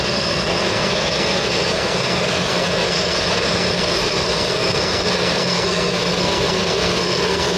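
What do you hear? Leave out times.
Twin rear-mounted turbofans of an Embraer ERJ regional jet at taxi power.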